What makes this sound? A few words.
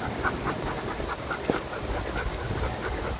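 dog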